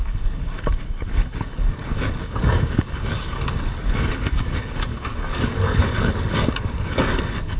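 Wind buffeting an action camera's microphone, with rustling and scattered light knocks as the camera housing rubs against clothing and the boat.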